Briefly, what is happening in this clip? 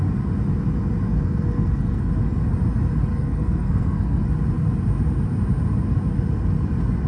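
Airliner cabin noise of a Boeing 737-800 in flight: a steady low rumble of its CFM56-7B engines and airflow, with a thin steady hum over it.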